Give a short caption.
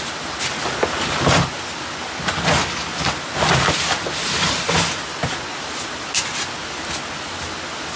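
A run of irregular scrapes and knocks from hands-on work over a steady hiss.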